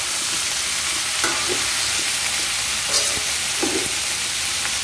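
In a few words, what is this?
stir-frying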